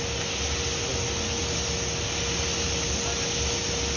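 Drum-type automatic cooking machine at work: a steady sizzling hiss from the hot cooking drum, with a steady machine hum underneath.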